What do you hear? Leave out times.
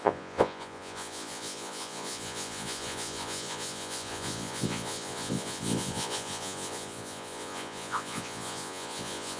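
A Tosa-style kitchen knife blade being stroked back and forth on a wet whetstone.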